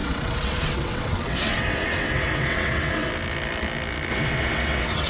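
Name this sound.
machine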